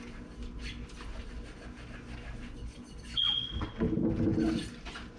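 Dishes being hand-washed in a sink with rubber gloves: quiet rubbing and scrubbing, then about three seconds in a dish clinks with a brief ring, followed by about a second of louder clattering of dishes.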